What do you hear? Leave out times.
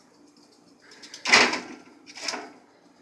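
Metal pan of pine cones and wire oven rack being handled: about twenty irregular short clatters and scrapes, over a steady low hum.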